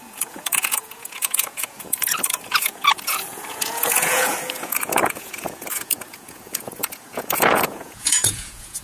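Light metallic clicks and clinks of a hand tool working the nuts on a van's seat base and slider rails, with a sharper click near the end.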